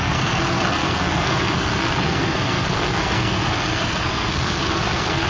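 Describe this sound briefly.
Aerojet Rocketdyne RS-25 liquid-hydrogen/liquid-oxygen rocket engine firing on a test stand: a loud, steady roar that does not let up.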